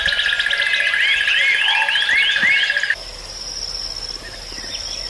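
Wildlife ambience: a steady, fast-pulsing trill with many short rising-and-falling chirps over it. About three seconds in it cuts to a quieter, steady high-pitched whine like insects calling.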